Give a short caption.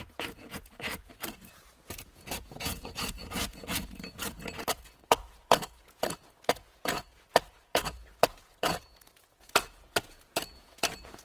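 Axe chopping along a log, hewing it flat into a board.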